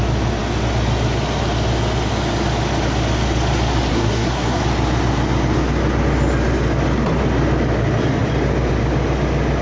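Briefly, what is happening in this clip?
1966 Ford Mustang GT's 289 cubic-inch A-code four-barrel V8 idling steadily.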